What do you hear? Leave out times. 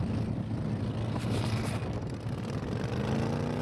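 Mud motor engines on jon boats running steadily through shallow mud.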